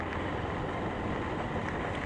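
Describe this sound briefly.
Motorcycle riding in city traffic: steady engine and road noise from the rider's position.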